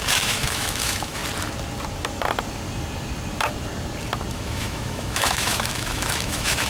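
Footsteps crunching and crackling through dry fallen leaves, coming as a few irregular steps with short pauses between them.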